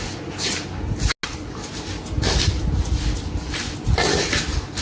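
Metal spoon stirring raw prawns in a spice and vinegar marinade in a stainless steel bowl, with irregular scrapes and clinks against the bowl.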